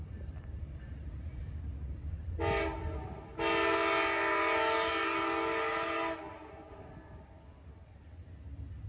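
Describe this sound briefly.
Amtrak GE Genesis P42DC diesel locomotive sounding its chorded air horn for a grade crossing as it approaches. It gives a series of about eight blasts, mostly short.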